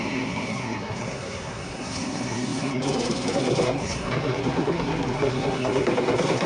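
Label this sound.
hydraulic pump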